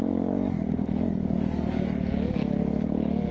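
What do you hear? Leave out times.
2008 Kawasaki 250 dirt bike engine revving up and down as it is ridden hard around a motocross track, the pitch rising and falling with throttle and gear changes.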